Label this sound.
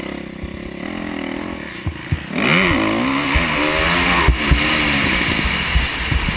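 dirt bike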